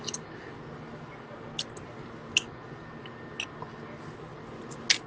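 A person chewing and biting something at the mouth: a handful of short, wet mouth clicks and smacks, about six spread out, the loudest near the end.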